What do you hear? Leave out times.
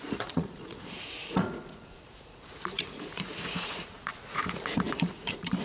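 Irregular clicks and knocks from working a hand-operated hydraulic crimping tool, crimping a 4-gauge lug onto three 10-gauge wires.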